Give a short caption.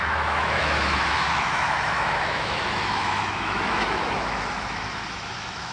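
Road traffic passing on a roadside, over a steady low rumble.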